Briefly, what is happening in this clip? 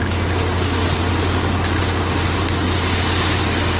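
Concrete mixer truck running steadily during a concrete pour.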